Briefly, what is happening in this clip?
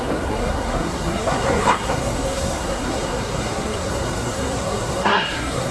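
Heavy iron bars clanking against each other a few times as they are handled and stacked, some strikes ringing briefly, over a steady workshop machine hum.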